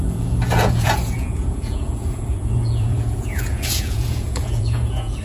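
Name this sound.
bird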